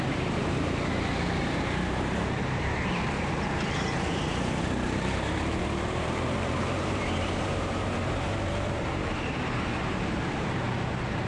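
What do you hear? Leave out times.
Rental go-kart's 9 hp engine running hard on track, its pitch rising and falling as it accelerates out of and slows into corners, with brief high tyre squeals now and then.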